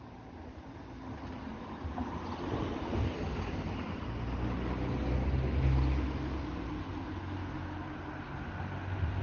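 Road traffic: a motor vehicle driving along the street, its engine and tyre noise building over a few seconds and loudest around the middle. It cuts off suddenly near the end.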